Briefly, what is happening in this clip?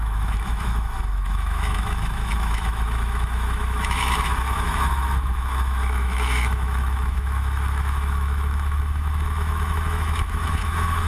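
Racing kart engine running hard at speed on track, heard from a camera mounted on the kart behind the driver.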